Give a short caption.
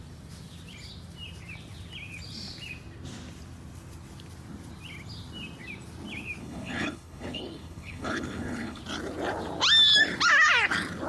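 Schnoodle puppies play-fighting, with small growls and yips.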